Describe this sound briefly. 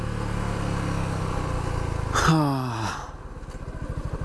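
Suzuki V-Strom SX 250's single-cylinder engine running steadily.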